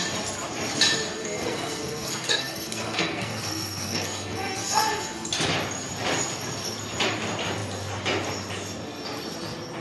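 Draft horses standing in harness, with scattered short clinks and knocks from harness and hooves, over indistinct voices.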